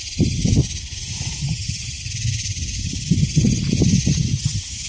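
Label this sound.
footsteps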